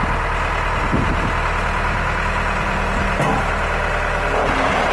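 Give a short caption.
Case 430 skid steer loader's diesel engine running as the machine drives, turns and lifts its bucket, with scattered clanks and knocks from the loader.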